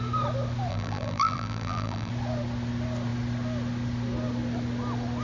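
Four-week-old German Shepherd puppies whimpering in short, faint, wavering calls, with one sharper high yip about one and a half seconds in. A steady low hum runs underneath.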